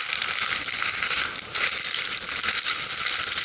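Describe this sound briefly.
Japanese paper balloon (kami-fusen) crinkling and crackling as a hand presses it flat, forcing the air out.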